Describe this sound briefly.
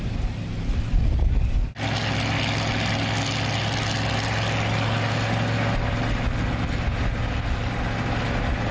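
Combine harvesters running steadily while cutting and threshing wheat: engine hum under the clatter of the threshing machinery.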